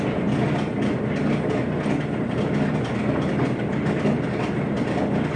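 A machine running steadily: a continuous rumbling clatter over a low hum.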